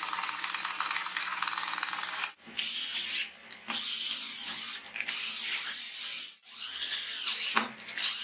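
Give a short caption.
Drill press boring holes into a laminated plywood block with a wood bit: several runs of steady cutting noise with short breaks between them. Before the drilling starts there is a short run of loud rapid clicking.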